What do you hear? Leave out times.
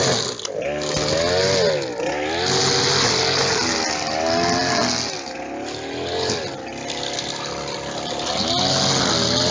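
String trimmer's engine running, its pitch rising and falling over and over as it is revved while cutting weeds, with a high hiss that swells and fades.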